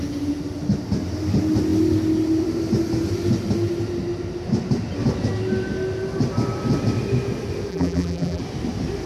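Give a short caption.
JR West 221 series electric train accelerating past at close range.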